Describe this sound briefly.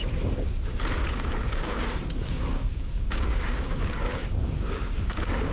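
Wind rushing over the on-bike camera's microphone as a Rocky Mountain Maiden downhill mountain bike rides fast down a dirt trail, with tyre noise on the dirt and chain and frame clatter from the bumps.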